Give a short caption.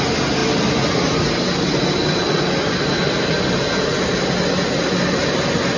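Steady, continuous machinery noise of a running EVA spiral hose extrusion line.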